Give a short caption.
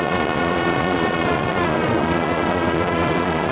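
Parrot Disco fixed-wing drone's electric motor and propeller whining at a steady high pitch on high power, over heavy wind noise on the microphone.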